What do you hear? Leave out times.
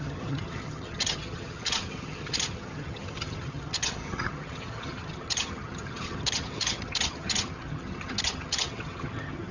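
Camera shutters clicking unevenly, about fifteen short clicks, some in quick pairs, as a posed group is photographed.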